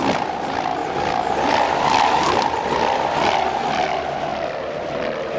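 Wind wand, a bow-shaped wooden frame strung with two rubber bands, swung around in circles so the bands vibrate in a steady, windy buzzing drone that slowly wavers in pitch, with a whoosh about twice a second as it turns. A slappy vibration runs through it, which the player puts down to bands that need tightening.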